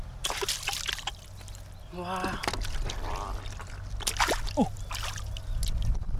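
Water splashing and sloshing in irregular bursts over a steady low rumble, with a brief voice-like call in the middle.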